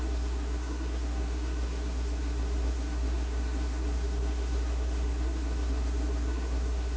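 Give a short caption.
Steady electrical hum with a constant hiss over it, unchanging throughout.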